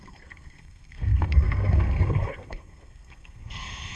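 Scuba breathing heard underwater: a low rumble of exhaled bubbles for over a second, then a brief hiss of the regulator on the inhale near the end.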